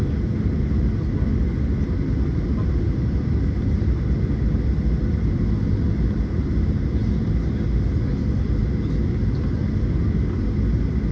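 Steady low rumble of a Boeing 737's jet engines and rushing air, heard from inside the cabin over the wing on final approach, with a faint steady whine above it.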